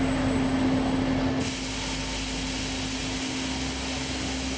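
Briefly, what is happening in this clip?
Steady machine hum and whir from a robotic CNC machining cell, with a few faint rising whines.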